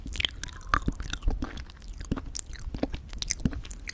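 Close-miked mouth sounds of eating thick yogurt from a wooden spoon: a quick run of wet clicks and smacks of lips and tongue while chewing.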